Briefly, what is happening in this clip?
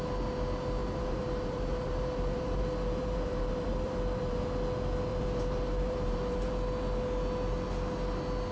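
Inside a tram standing still: a steady electrical hum from its onboard equipment, with one constant whining tone over a low rumble.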